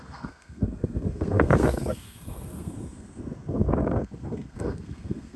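Wind buffeting the phone's microphone in uneven low rushes, strongest about one and a half seconds in and again about three and a half seconds in.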